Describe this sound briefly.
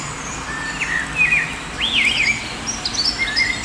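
Small birds chirping and twittering, many short high notes and quick glides throughout, over a steady low background hum.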